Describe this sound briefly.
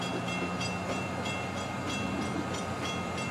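Diesel locomotive engine running.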